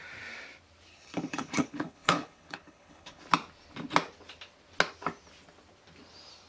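Metal parts of a Derbi Euro 3 moped engine clinking and knocking as a gear is fitted into the aluminium crankcase: a second of rubbing, then a run of irregular sharp metallic clicks.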